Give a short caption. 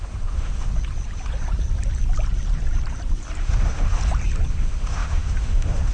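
Wind buffeting the microphone on an open lakeshore, a low uneven rumble, with a faint steady high-pitched tone and a few light ticks over it.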